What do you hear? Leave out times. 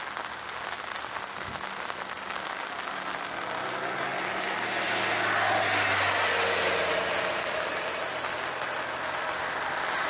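BAE Hawk T1 jet taxiing in the rain: a steady hiss of rain.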